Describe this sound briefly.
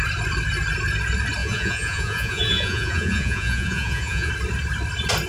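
Diesel close-van truck engine idling, heard from inside the cab as a steady low rumble.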